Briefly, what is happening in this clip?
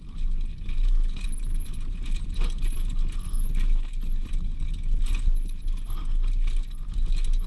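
Mountain bike riding fast down a dirt trail, heard from a camera on the bike: a steady wind rumble on the microphone with the bike's frequent rattling and clicking over bumps.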